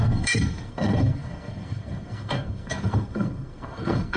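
A handful of separate sharp knocks and metal clinks, about five of them spread out, as steel bar clamps are handled and set against wooden carlin lamination pieces being dry-fitted.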